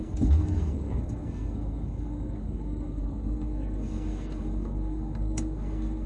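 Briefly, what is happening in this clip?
The 6.1L HEMI V8 of a 2009 Dodge Challenger SRT-8 idling, a steady low rumble heard from inside the cabin as the car creeps forward.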